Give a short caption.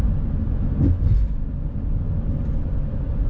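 Steady road and engine noise inside a van cruising at highway speed, a low rumble with a faint steady hum.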